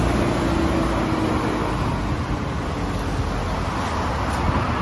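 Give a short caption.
Kawasaki Z900RS's inline-four engine idling steadily through a Yoshimura hand-bent one-piece exhaust.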